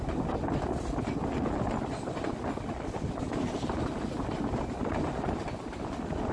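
Narrow-gauge White Pass & Yukon Route passenger cars rolling along the track: a steady rumble with irregular wheel clicks and rattles.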